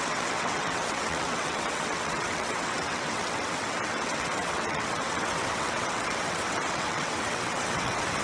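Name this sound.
rain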